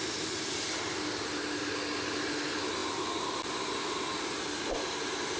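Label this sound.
hair dryer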